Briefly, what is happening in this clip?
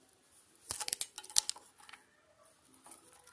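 Hands handling a resin watch, its cardboard box and a paper tag on a string: scattered clicks and taps with short bursts of paper and cardboard rustling.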